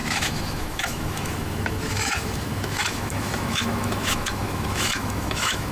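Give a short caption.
Victorinox Forester Wood pocket-knife blade whittling a small piece of soft wood.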